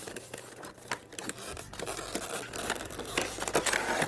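Cardboard box and clear plastic packaging being opened and handled: crinkling, rustling and scraping with scattered sharp clicks.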